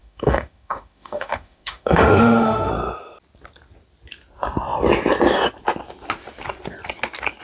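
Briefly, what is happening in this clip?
Close-miked mukbang eating sounds.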